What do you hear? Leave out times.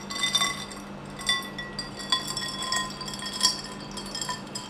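Ice cubes clinking and ringing in a drinking glass as syrup is poured into iced red soda.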